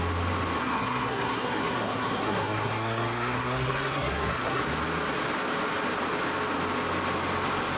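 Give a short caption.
Supercharged BMW M54 straight-six in an E46 325ti Compact making a full-throttle power run on a chassis dynamometer. After a few shorter rises and dips.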